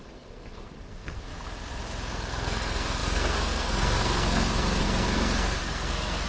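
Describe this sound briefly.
Argo amphibious ATV's engine running as it drives through shallow water.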